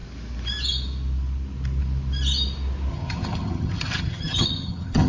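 A bird calling over and over, a short high chirping call about every two seconds, over a low steady hum. A single sharp knock sounds near the end.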